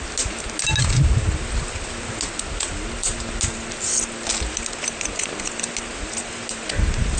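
Knife cutting and shaving a long thin pole: irregular sharp clicks and taps, with dull thumps about half a second in and near the end.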